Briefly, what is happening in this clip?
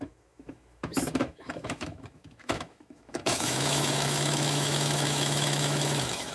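Knocks and clicks as the grinder jar is set in place and its lid closed.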